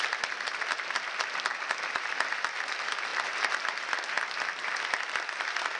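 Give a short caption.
A brief hush.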